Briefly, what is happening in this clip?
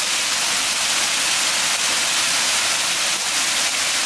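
Small hail and rain pelting a wooden deck, a glass tabletop and the trees around.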